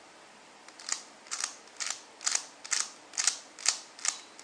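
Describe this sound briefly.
Stickerless plastic QiYi MoFangGe Master Pyraminx being turned by hand: its layers click and clack as they snap round, in quick runs of sharp clicks.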